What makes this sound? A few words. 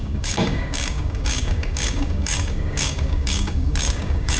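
ratchet wrench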